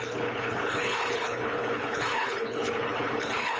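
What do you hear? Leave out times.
Drill press running fast with a 2-1/8 inch hole saw boring through a wooden board: a steady motor hum under a rough cutting noise that swells and eases again and again as the saw is plunged in and pulled out to clear the chips.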